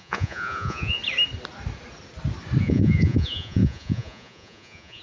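Wild birds calling outdoors, several short chirps and gliding calls. A cluster of low thumps and rumbles comes about halfway through and is the loudest sound.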